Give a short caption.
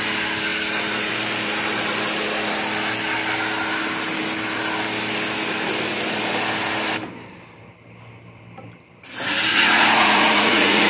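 Electric pressure washer (hidrojet) running, its pump motor humming steadily under the hiss of the water jet spraying the condenser coil fins of a split air conditioner's outdoor unit.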